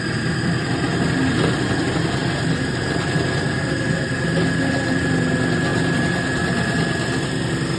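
Four-thread serger (overlock machine) running at a steady high speed: a dense, rapid stitching rattle with a steady high whine over it, starting suddenly and cutting off near the end.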